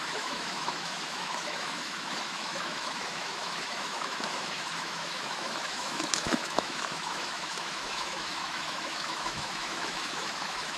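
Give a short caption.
Small woodland stream flowing steadily, a faint, even rush of water.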